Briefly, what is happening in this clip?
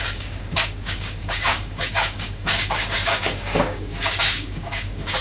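Felt-tip marker writing on paper in a quick run of short, irregular strokes, over a low steady hum.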